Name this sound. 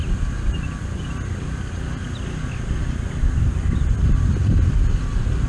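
boat motor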